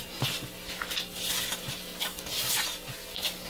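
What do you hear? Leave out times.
Soft, scattered taps and clicks of kitchen work over a steady low hum.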